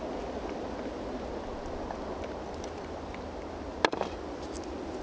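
A fork stirring a wet mix in a glass bowl over steady background noise, with one sharp clink about three and a half seconds in as the fork is set against the glass. Near the end, a quick cluster of clicks and crackles as a plastic barbecue sauce bottle is picked up and its cap flipped open.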